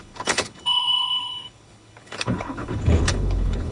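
A manual Land Rover Discovery's engine is switched off, a single steady dashboard chime sounds for just under a second, and then the starter cranks and the engine fires up again and runs at idle, restarted so the recalibrated gear indicator can take effect.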